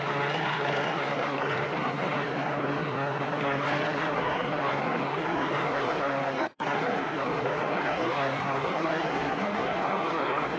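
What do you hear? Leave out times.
Agusta A109 twin-turbine helicopter flying low overhead: steady rotor and turbine noise with a low drone whose pitch shifts as it circles.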